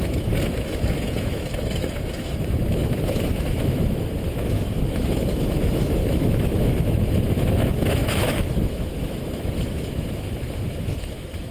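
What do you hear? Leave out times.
Downhill mountain bike descending a dirt and gravel trail: a steady rumble of tyres over the ground and wind buffeting the helmet-camera microphone.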